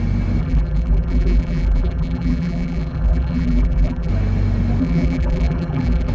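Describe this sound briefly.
Steady running noise heard inside the carriage of an electric airport train moving at speed: a deep rumble with an evenly pulsing hum and a faint, steady high whine.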